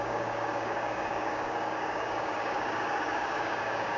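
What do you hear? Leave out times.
Large metal lathe spinning at high speed, a steady hum with a few steady tones over it.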